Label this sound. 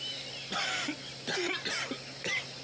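cough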